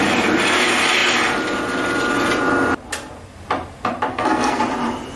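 Benchtop drill press running with its bit boring into plywood, a loud grinding noise with a steady hum that cuts off about three seconds in. Then come a few lighter knocks and one short, louder scrape near the end as the board is handled.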